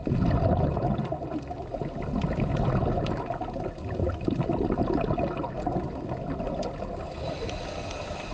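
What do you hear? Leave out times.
Scuba diver breathing through a regulator underwater.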